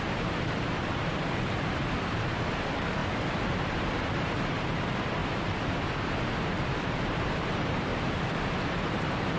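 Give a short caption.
Rushing river water.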